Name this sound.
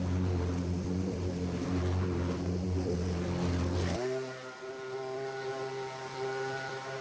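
lawn mower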